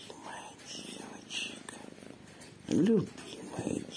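Domestic cat purring close to the microphone, with a short, louder voiced sound with a bending pitch about three seconds in.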